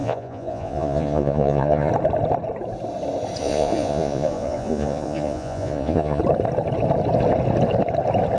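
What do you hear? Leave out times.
Scuba breathing heard underwater.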